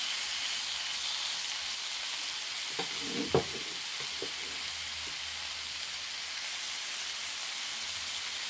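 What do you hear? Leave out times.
Marinated chicken breast fillets sizzling in olive oil on a hot grill pan at medium heat, a steady hiss. A few light clicks come as more fillets are laid in with tongs.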